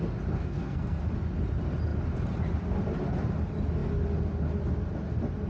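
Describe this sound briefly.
Konstal 114Na tram running along the track, heard from inside the car: a steady low rumble of wheels and running gear.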